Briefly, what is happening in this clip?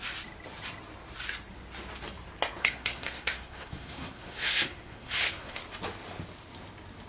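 Brussels griffon puppies moving about on a tiled floor.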